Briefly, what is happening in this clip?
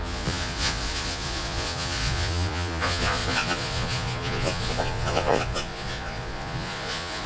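Metal spatula clanging and scraping against a wok as seafood fried noodles are stir-fried, with food sizzling under it.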